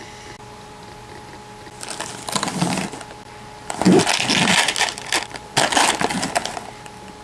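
Cardboard cake box being handled and turned over in the hands, rustling and scraping in three bursts, the middle one the loudest.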